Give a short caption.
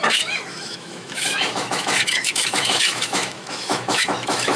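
Steel trowel scraping cement render and clinking against a steel box-section straightedge held to the wall, in short irregular strokes.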